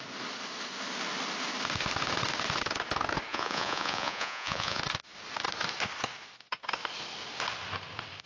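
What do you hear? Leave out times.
Rapid, repeated hammer blows on sheet steel clamped between wooden boards in a bench vise, in a run of short bursts that stop and start abruptly.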